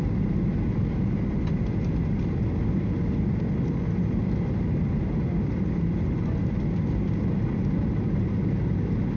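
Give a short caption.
Steady cabin noise inside a Boeing 737-800 on final approach with flaps down: the low drone of its CFM56 engines and the rush of air over the wing, with a faint steady high tone on top.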